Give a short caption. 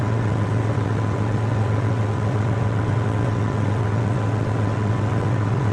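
Motorboat engine running steadily at cruising speed, a constant low drone with a faint steady high whine, over an even hiss of water and wind rushing past the hull.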